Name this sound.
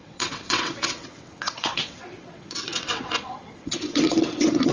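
makeup items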